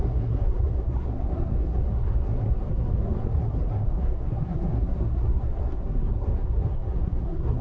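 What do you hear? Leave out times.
Semi truck cruising at highway speed, heard from inside the cab: a steady low engine drone and road noise with a constant hum.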